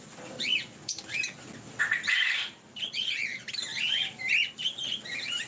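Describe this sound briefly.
A flock of lovebirds chattering: many quick, high chirps and squeaks overlapping almost without pause.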